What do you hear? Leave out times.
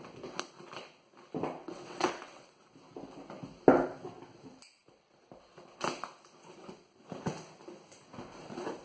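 Packing tape being cut with scissors and torn from a cardboard box, with the cardboard crinkling and scraping: irregular rasps and clicks with short pauses.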